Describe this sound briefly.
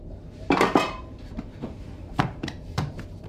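Hands slapping, pressing and folding a large mass of bread dough in a floured wooden kneading trough, giving irregular soft slaps and sharper knocks against the trough.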